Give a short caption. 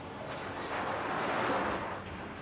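Liebherr LH60 material handler's clamshell grab biting into crushed stone in a steel rail wagon: stones rattling and scraping against the grab and the wagon's steel sides in about five rough surges, over the machine's running engine.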